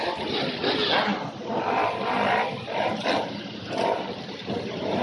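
Car engines running close by, loud and uneven, the level rising and falling.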